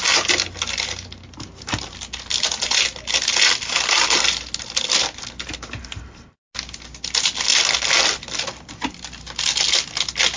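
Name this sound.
card pack wrapper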